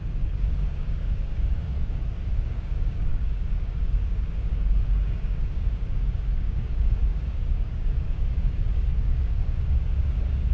concrete tube, probably for wastewater once, now only for winds
Muggia, Trieste, Italy, 6 September